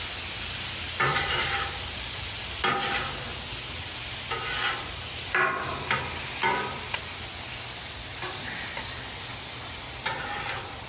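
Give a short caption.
Thin-sliced ribeye steak and onions sizzling on a flat-top griddle.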